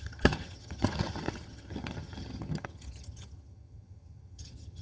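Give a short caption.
Hands crushing dry, hardened baking soda reforms, set for over a week and tough to crunch.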